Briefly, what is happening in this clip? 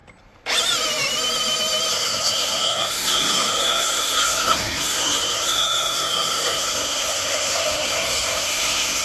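Milwaukee M18 dual-battery electric chainsaw running at full power with an Oregon LGX .325 full-chisel chain, cutting hardwood.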